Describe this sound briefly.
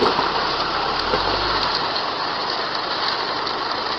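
Mitsubishi Pajero's 2.8-litre diesel engine running as the SUV climbs out of a river ford, over the steady rush of the river.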